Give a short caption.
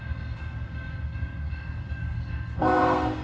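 A Nathan Airchime K5HL locomotive horn sounds the grade-crossing signal: long, long, short, long, a chord of several tones.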